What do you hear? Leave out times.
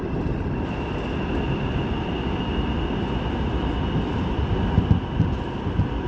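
Seoul Subway Line 8 train running through a tunnel: a steady, dense rumble of wheels on rail.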